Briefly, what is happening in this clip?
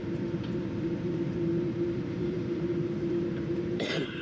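Steady cabin noise inside a Boeing 787 taxiing with its engines at idle.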